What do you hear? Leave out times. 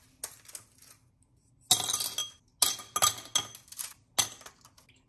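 Dishes, utensils and glassware being handled.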